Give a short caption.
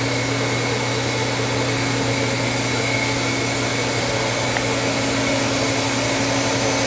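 Steady hum of powered-up machinery: a constant low drone with a faint high whine over it.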